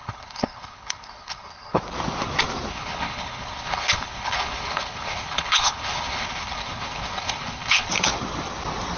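Knife chopping a potato into cubes on a cutting board: about six sharp chops, a second or two apart.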